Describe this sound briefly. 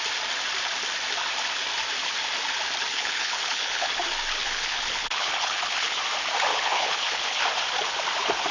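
Shallow rocky stream running over stones and small cascades: a steady rush of water.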